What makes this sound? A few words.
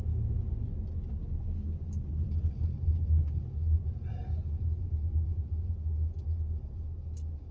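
car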